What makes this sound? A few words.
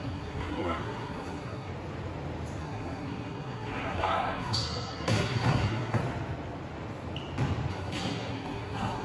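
volleyball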